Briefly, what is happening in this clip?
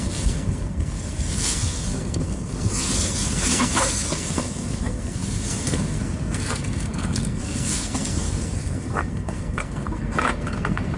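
A thin plastic carrier bag rustling and crinkling in repeated short bursts as litter is handled and stuffed into it.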